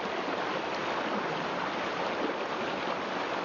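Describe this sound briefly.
Steady rush of running water in a shallow rocky stream, an even noise with no breaks.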